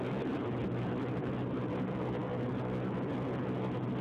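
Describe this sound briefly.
Snowmobile engine running steadily at speed.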